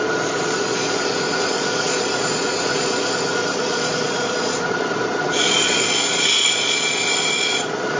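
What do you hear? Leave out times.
Sharp metal clicks and knocks as the wheel nut is tightened and tools are handled.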